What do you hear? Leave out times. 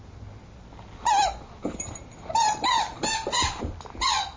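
Rubber chicken toy squeaking again and again as a dog chews it: quick runs of short squeaks in several bursts.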